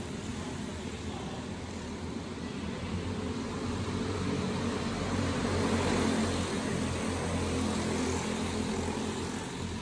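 A pack of racing karts' small engines buzzing at racing speed as they run past, loudest about six seconds in as the field goes by, then easing off. The sound carries in a large indoor arena hall.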